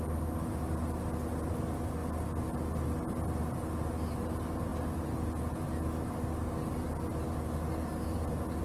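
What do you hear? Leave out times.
Steady cabin drone of a jet airliner in flight, from the turbofan engines and the airflow over the fuselage: a constant low hum with a few steady tones above it.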